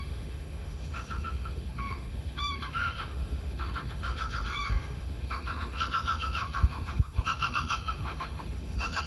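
Geese honking repeatedly, several short calls in quick clusters that grow busier in the second half.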